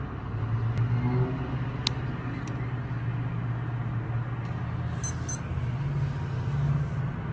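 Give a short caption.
Low, steady rumble of military vehicle engines moving along city streets below, heard from a distance; the hum swells and eases a few times as the vehicles pass. A few short sharp clicks stand out above it.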